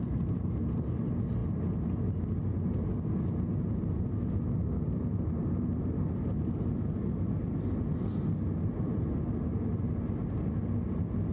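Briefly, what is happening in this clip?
Steady, deep rumble of engine and road noise inside a moving car's cabin.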